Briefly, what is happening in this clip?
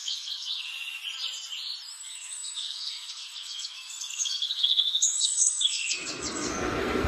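Small songbirds chirping and trilling in quick, overlapping calls.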